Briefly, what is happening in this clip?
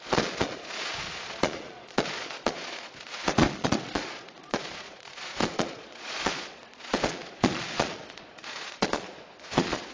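Aerial firework shells bursting in quick succession during a fireworks display.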